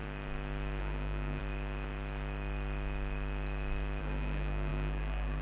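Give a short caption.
Steady electrical mains hum: a constant low drone with a ladder of even overtones.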